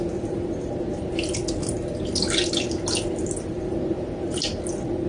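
Skinless longganisa sausages frying in a pan with a little water added, giving faint sputtering with scattered irregular pops and crackles.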